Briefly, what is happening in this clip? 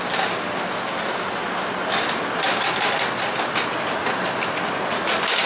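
Hand truck's small wheels rattling and clicking over sidewalk paving as it is pushed past.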